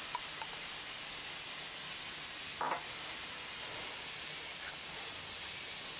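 A steady high hiss, with a single short clink about two and a half seconds in.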